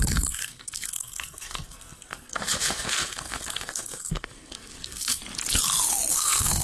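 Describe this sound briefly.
Close-miked ASMR trigger sounds: dense, crisp crackling and crunching right at the microphone.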